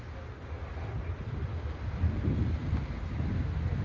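Wind buffeting the camera's microphone: a low, rough rumble that grows stronger about two seconds in.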